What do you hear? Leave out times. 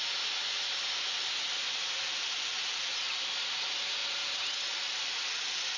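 Angle grinder running steadily, its disc grinding down the steel bristles of a small wire brush held in a cordless drill's chuck.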